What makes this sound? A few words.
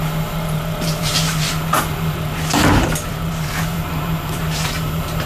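cupboard door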